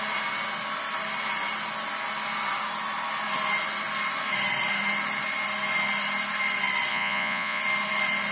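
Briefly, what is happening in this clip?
Vertical slow juicer running steadily as its auger presses pineapple chunks.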